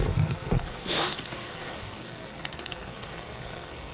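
A person sniffing once through the nose about a second in, the sniffle of someone with a head cold. A short thump comes just before it, and a few faint clicks follow near the end.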